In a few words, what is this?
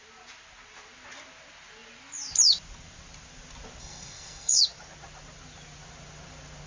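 white-eye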